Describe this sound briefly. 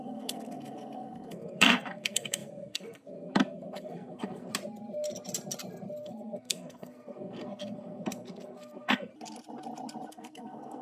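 Hard 3D-printed plastic parts clicking, knocking and rattling as a toy motorbike kit is fitted and screwed together by hand.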